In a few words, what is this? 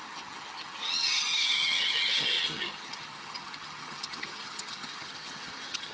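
horse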